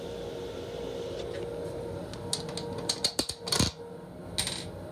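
Steady hum with a constant tone in the restroom of a Long Island Rail Road M7 railcar. About two and a half seconds in comes a quick run of sharp clicks and knocks, then a short noisy burst, with one more brief burst a second later.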